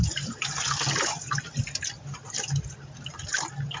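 Water lapping and dripping against the side of a small fishing boat: irregular small splashes and knocks, the sharpest about three and a half seconds in.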